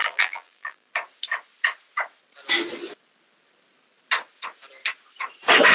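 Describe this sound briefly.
Choppy, broken-up audio from a video-call participant's microphone.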